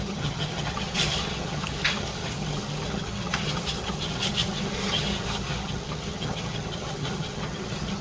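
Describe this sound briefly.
Tamanduas (lesser anteaters) rummaging in fabric pet beds and on the floor.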